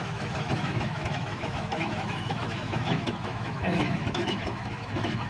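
Sonalika DI 35 tractor's diesel engine running steadily with a fast, rattling beat as it pulls a trailer loaded with soil, with a few brief louder rattles partway through.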